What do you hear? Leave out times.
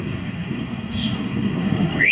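Orange-headed thrush singing.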